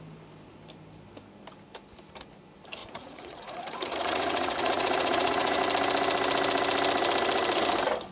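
Juki domestic sewing machine stitching a patchwork seam. After a few light clicks of fabric being set under the foot, the machine speeds up about three seconds in, runs at a steady stitching speed for about four seconds, and stops shortly before the end.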